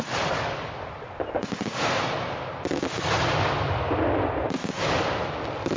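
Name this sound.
fireworks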